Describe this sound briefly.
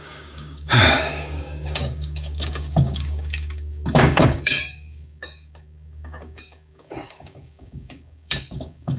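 Metal tool knocks and clatter from dismantling an old air-compressor motor with a screwdriver.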